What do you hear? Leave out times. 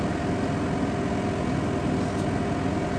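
Steady hum of a ship's engines and machinery: an even rumble with a couple of steady tones running through it.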